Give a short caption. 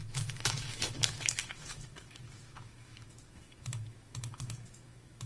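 Quick light clicks and rustling of cardboard baseball cards from a freshly opened 1984 Donruss pack as they are handled and slid on a desk mat.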